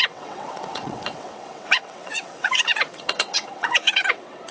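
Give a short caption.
Steel C-clamp being screwed down by its T-handle to push a brake caliper piston back into its bore: scattered metal clicks and clatter from the clamp.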